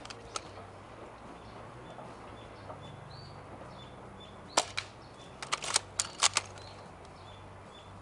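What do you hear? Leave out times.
Spring-powered airsoft bolt-action sniper rifle (Snow Wolf SV-98) being fired at a target.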